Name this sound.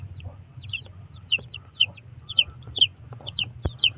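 chicks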